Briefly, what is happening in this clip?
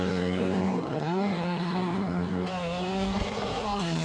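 Two-stroke chainsaw running at high revs, bucking a felled maple trunk.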